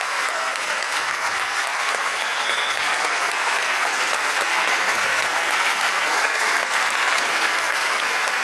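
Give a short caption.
Sustained applause from a large audience of legislators and gallery spectators, steady throughout, with a few voices calling out within it.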